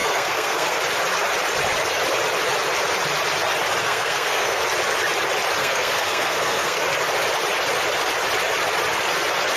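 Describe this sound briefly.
Steady rushing of river rapids: fast water running over rocks in an even, unbroken hiss.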